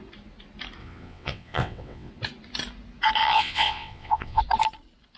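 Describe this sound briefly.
Precision screwdriver working screws out of an HP Notebook 14's plastic bottom case: scattered clicks and scrapes.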